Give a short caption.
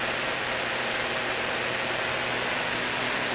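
Single-engine jump plane's piston engine and propeller droning steadily inside the cabin, with a low hum and a constant rush of air noise, very loud throughout.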